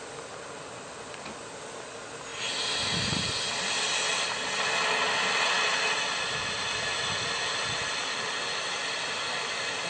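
Narrow-gauge steam locomotives standing in steam, hissing steadily. About two and a half seconds in, a louder rush of escaping steam starts and keeps going.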